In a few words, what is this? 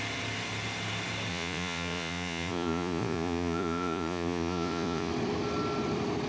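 reversing alarm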